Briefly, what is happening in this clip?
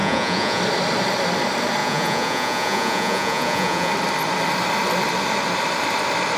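Steady whir of the small electric drive motors and gears of a radio-controlled Liebherr crawler dozer working through dirt, over a constant hall din.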